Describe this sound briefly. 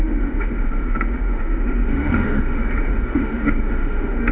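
Jeep Wrangler engine running steadily while driving an off-road course, with a slightly wavering drone and a deep rumble. A few light clicks are heard now and then.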